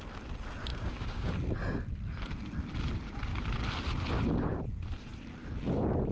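Mountain bike descending a snow-covered dirt trail: wind rushing over the camera's microphone mixed with the bike's tyre and trail noise, a steady rumble that swells and eases several times.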